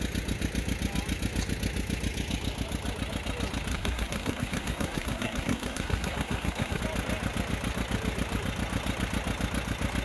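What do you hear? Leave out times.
1960 John Deere 730 LP tractor's two-cylinder propane engine running steadily with an even, fast beat, turning a flat belt to a Prony brake.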